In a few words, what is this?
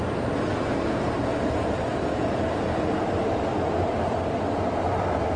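train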